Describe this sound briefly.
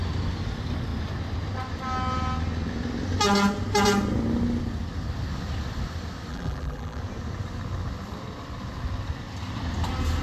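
Scania truck tractor units driving past with diesel engines running steadily, sounding their horns.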